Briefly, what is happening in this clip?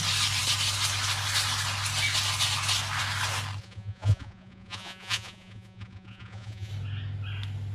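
Salt poured from a bag onto newspaper.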